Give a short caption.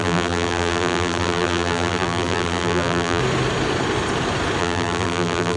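School bus engine running steadily, close by, while the bus stands at the stop.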